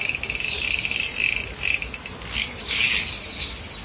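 Insects chirring in a steady pulsing drone, with a brief louder burst of high hiss about three seconds in.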